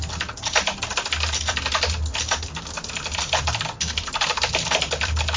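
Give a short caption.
Continuous typing on a Fineday retro typewriter-style mechanical keyboard with round keycaps: a rapid, steady stream of key clicks.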